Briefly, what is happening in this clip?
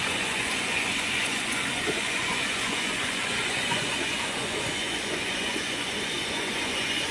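Steady outdoor background hiss, even in level throughout, with no clear single source standing out.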